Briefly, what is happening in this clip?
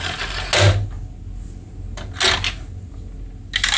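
Small toy cargo truck being handled: irregular clicks, taps and clatter as it is turned over in the hands and set down on a hard surface.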